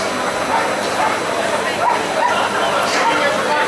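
A dog giving short whimpering yips: the two loudest come close together about two seconds in, and a few more follow near the end, over background chatter.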